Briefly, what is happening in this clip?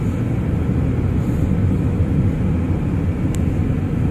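Car driving slowly through town traffic, heard from inside the cabin.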